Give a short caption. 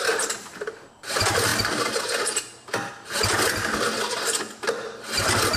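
Arctic Cat Panther's 303 cc Wankel rotary engine being cranked over in about eight short bursts.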